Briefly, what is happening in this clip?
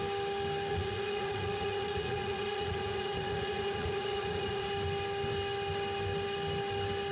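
Water-cooled spindle of a 1325 CNC router whining steadily while a fine engraving bit carves a relief into wood, with a steady hiss from the cutting.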